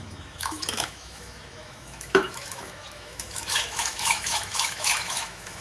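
Water being poured and splashing into a bowl of spiced buttermilk (mattha). There is a single sharp knock about two and a half seconds in, and a run of splashes in the second half.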